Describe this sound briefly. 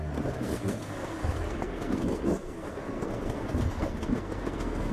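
Several dirt bike engines running and revving together, pitch rising and falling over and over, with the rider's own Yamaha YZ250 two-stroke running close by.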